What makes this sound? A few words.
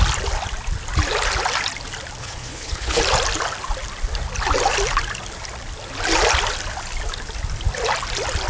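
water lapping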